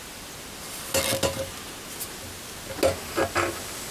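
Several sharp metal clinks and knocks as aluminium engine parts and tools are handled during disassembly. The loudest comes about three seconds in, with two smaller ones just after it.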